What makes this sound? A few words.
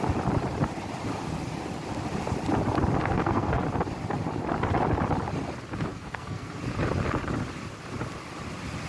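wind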